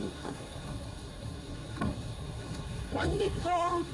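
A single sharp click of an SUV's door latch as the door is opened, about halfway through, over a steady low rumble. A voice comes in near the end.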